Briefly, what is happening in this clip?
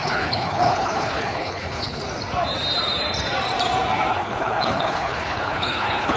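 A basketball game in a large gym: a basketball bouncing on the hardwood court.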